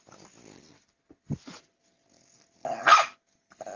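Pekingese dogs growling at each other in play: a low, wavering growl at the start, a loud sharp bark about three seconds in, and another growl beginning near the end. A short low thump comes about halfway through.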